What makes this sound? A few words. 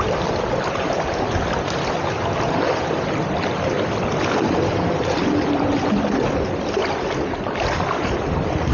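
river water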